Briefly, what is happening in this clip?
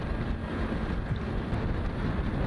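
Motorcycle engine running as the bike rides along a road, with wind and road noise and other traffic passing.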